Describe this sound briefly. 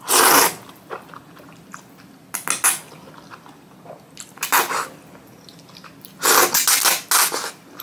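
Ramen noodles slurped loudly in short, sharp bursts, about a dozen in all, some single and some in quick runs of two or three.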